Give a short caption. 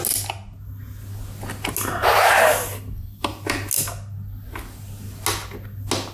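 Hex screwdriver and hands working on stacked acrylic panel layers of an IMSAI 8080 replica kit.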